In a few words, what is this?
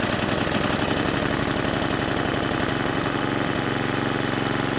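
snowblower engine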